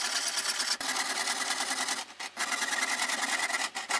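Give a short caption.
Fret saw blade cutting thin 0.3 mm brass sheet, sped up so the strokes run together into a fast, rasping scratch, stopping briefly a few times.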